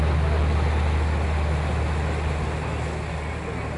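Boat engine running steadily: a constant low hum over a wash of noise, easing off slightly near the end.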